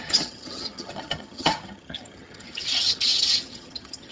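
Blanched spinach squeezed by hand over a metal colander: wrung-out water splashes and drips through into the pot, with light taps of hand and fingers against the colander and a brief rush of water about three seconds in.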